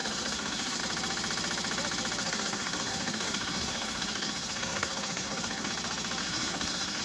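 Small portable engine-driven power unit running steadily close by, its rapid even firing pulse unbroken.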